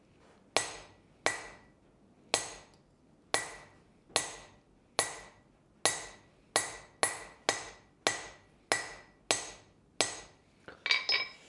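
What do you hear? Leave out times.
Hammer blows on a hand-held chisel set into the center line of a hot steel leaf on the anvil, re-cutting the leaf's center vein.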